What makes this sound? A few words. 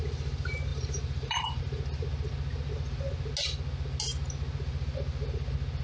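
ladle and wok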